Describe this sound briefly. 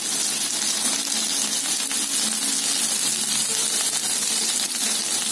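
Cut okra frying in a nonstick pan with a steady sizzle, stirred now and then with a spatula that scrapes and clinks against the pan.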